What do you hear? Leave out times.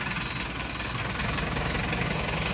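Motor vehicle engines running on the road alongside.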